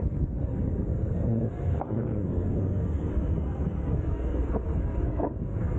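Suzuki Burgman 650 maxi-scooter's parallel-twin engine running while riding at low speed, under steady wind noise on the microphone. A few short clicks come through.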